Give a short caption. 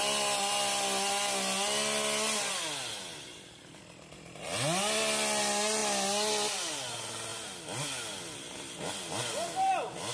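Chainsaw cutting into oak wood, running at full speed in three bursts.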